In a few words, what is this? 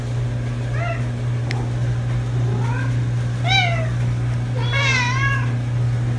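cat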